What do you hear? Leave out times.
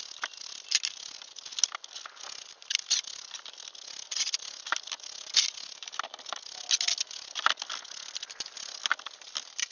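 Dry pine boards being handled and stacked, with scattered light clacks and knocks of wood against wood.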